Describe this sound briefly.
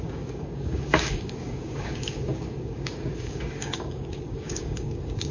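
Scattered light clicks and taps of small objects being handled at close range, over a steady low hum.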